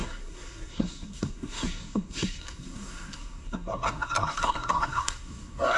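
Fingertips pressing and rubbing wet paint protection film along the edge of a car bumper. A run of soft clicks is followed by squeaks that waver up and down in pitch, the loudest about five and a half seconds in.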